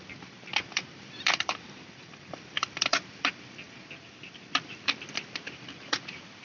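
Plastic water bottle being handled and its cap worked, giving short sharp crinkling clicks at irregular intervals, in several small clusters.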